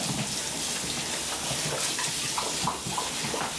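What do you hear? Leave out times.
Dalmatians making wet lapping and slurping sounds: a steady run of small, irregular splashes and smacks.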